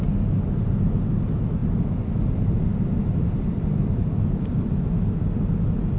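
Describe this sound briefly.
Steady cabin noise of a Boeing 787 Dreamliner in flight: engine and airflow noise as a constant low rush that does not change.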